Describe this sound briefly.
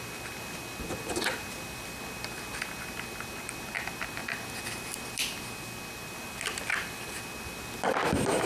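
Small hard-plastic clicks and taps as the hinged panels of a Pocket Lock-It Minnie Mouse plastic playset are folded and snapped.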